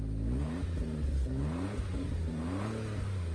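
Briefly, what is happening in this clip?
Suzuki Jimny JB23's K6A 660 cc turbocharged three-cylinder engine idling through a newly fitted Fujitsubo aftermarket muffler, heard close at the tailpipe.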